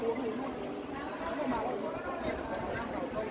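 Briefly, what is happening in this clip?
Indistinct chatter of players and spectators in a badminton hall over steady hall noise, with a few sharp clicks scattered through.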